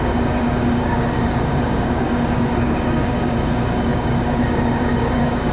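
Steady hum and whir of a subway train standing at the platform, its onboard equipment and fans running, with a constant low-pitched tone under it.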